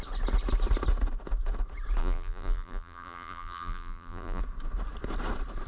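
Wind rumbling on the microphone, with irregular knocks and rattles from handling gear on a kayak.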